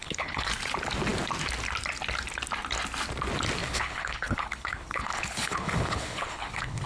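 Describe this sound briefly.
Liquid squeezed from a bottle dripping and crackling on a plastic bag wrapped over a microphone.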